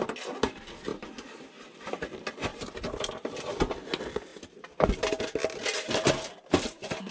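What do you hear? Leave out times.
Hand tools working on metal scrap: irregular knocks, clinks and scraping as a stubborn, spinning fixing is forced apart by hand.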